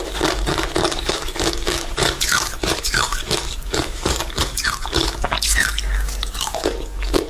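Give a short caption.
Close-miked crunching and chewing of frozen ice discs coated in matcha powder.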